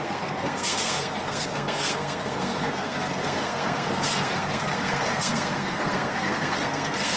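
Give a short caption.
Miniature ride-on train running steadily along its track, heard from one of its cars: a constant engine hum with the rattle and scattered clicks of small wheels on the rails.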